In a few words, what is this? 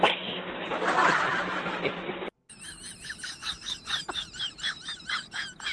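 animal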